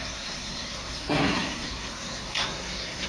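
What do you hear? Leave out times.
Metal clanks from a gas grill being opened.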